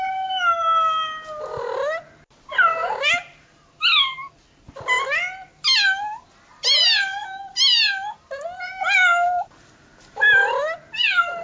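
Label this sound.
cat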